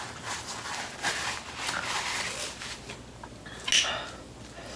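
Paper napkin rustling as it wipes the mouth, then a single sharp clink about three and a half seconds in as a metal fork strikes the baking dish of noodles.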